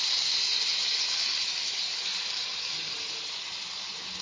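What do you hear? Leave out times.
Damp, cleaned seeraga samba rice sizzling in hot ghee in a nonstick pan, a steady hiss.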